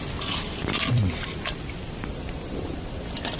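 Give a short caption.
Scattered light clicks and scrapes of a metal utensil against a cooking pot and a steel plate as goat curry is served.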